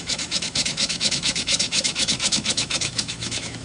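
Felt-tip marker scribbling rapidly back and forth on an egg-carton heart, colouring it in: a faint, fast, even rubbing of many strokes a second. A short soft sound comes right at the start.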